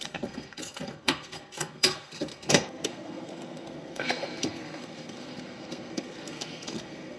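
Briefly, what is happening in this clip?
Light clicks, knocks and rubbing of metal and plastic parts being handled as the fuel pump and sender module is seated in the fuel tank and its O-ring and locking ring are set in place.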